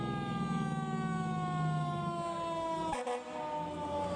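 Fire truck's mechanical Q siren winding down, a slow steady fall in pitch, with the truck's engine running underneath. A brief break in the sound about three seconds in.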